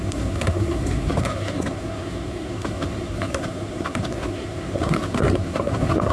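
Guinea pig rustling and nibbling hay: scattered small clicks and rustles, with a few louder knocks and rustles near the end.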